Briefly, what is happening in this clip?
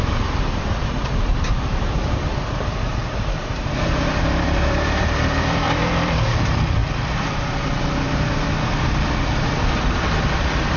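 Yamaha XSR 155's single-cylinder engine running under way, its pitch rising several times as it accelerates through the gears.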